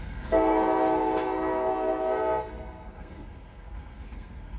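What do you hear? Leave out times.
Freight train led by diesel locomotives passing.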